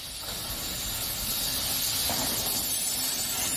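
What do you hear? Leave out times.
EF65 electric locomotive passing close by.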